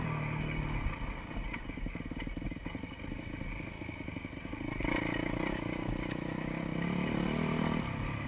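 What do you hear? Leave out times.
Dirt bike engine revving as it is ridden along a trail.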